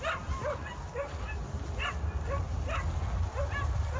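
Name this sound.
dog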